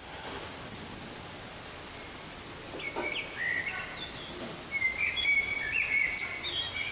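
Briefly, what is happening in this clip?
Eurasian blackbird singing in phrases.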